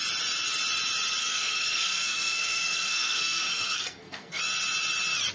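Powerbilt PBT-CL-WR21 cordless impact wrench running free with no load, a steady whine with no hammering. It is test-run after a new DC motor and switch board were fitted. The trigger is released for a moment about four seconds in, then pulled again for a second, shorter run that stops near the end.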